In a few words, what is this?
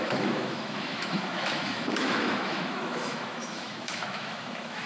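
footsteps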